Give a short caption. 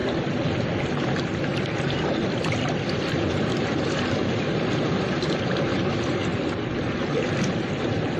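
River water flowing, a steady rushing wash with small splashes and laps close by.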